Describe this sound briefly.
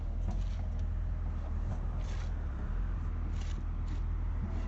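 Volvo G710B motor grader's diesel engine running steadily at close range, with a whine that wavers in pitch.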